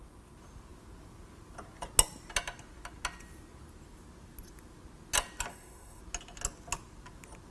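Scattered light metallic clicks and ticks of a 4 mm Allen key and a 10 mm wrench as a bolt and nut are tightened on a metal top bracket: a few around two seconds in and a quick run of them around five to six seconds in.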